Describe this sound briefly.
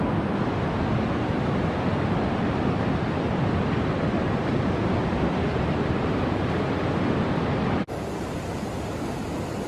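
Class 3 whitewater rapid running high, a loud steady rush of water churning over rocks.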